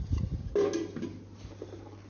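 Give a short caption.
Stainless steel mixer grinder jars and plastic lids being handled and set down on a table, with irregular clinks and knocks, and cardboard packaging rustling.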